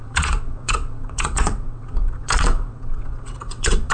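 Typing on a computer keyboard: irregular keystrokes, some in quick pairs, with short pauses between them. A faint steady low hum runs beneath.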